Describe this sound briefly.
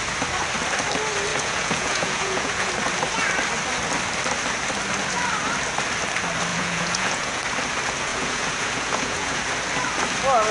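Steady typhoon rain falling on roofs and wet surfaces.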